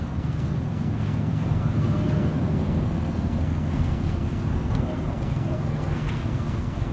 Castello, Venise, Italie - People in Venezia
People in Venezia, near the Biennale, Zoom H6